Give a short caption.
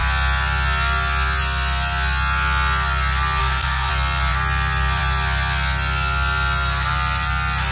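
Electric hair clippers buzzing steadily as they shave hair from the side of a head.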